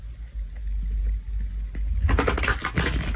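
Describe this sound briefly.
A deck of Rider-Waite tarot cards being shuffled by hand.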